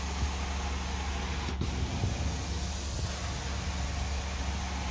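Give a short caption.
Carpet-cleaning extraction wand spraying hot water into carpet and vacuuming it back up.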